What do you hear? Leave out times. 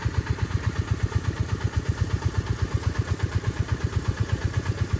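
An engine running steadily at a low idle.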